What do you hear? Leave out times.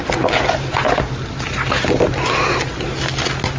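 Sticker sheets and paper being handled and searched through: scattered light taps, clicks and paper rustles, over a low steady hum.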